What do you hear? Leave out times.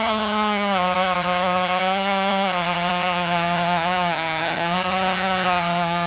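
Stihl MS 661 C two-stroke chainsaw running at high revs, cutting through firewood logs, its pitch dipping briefly several times as the chain bites into the wood.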